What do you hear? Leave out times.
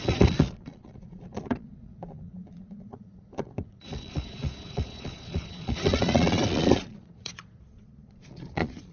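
A power screwdriver backs out the screws that hold an RV absorption fridge in place.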